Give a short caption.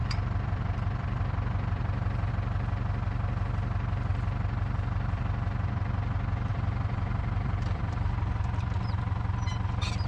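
Tractor diesel engine running steadily.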